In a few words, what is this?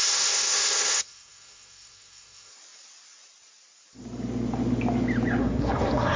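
gas leak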